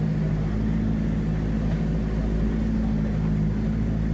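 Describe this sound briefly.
Vehicle engine running steadily at low speed, heard from inside the cab as it crawls along a rough dirt track: a low, even drone that neither rises nor falls.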